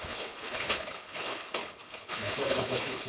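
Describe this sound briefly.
Light, scattered rustles of plastic gift packaging being handled.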